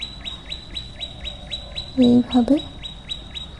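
A high chirp repeats steadily at about four a second, each chirp falling quickly in pitch. A short vocal sound cuts in about two seconds in.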